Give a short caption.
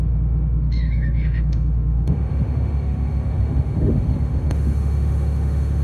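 Engine of a small passenger shuttle boat running under way, a steady low drone heard on board.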